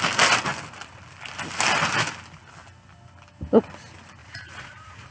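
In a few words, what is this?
clothing rustle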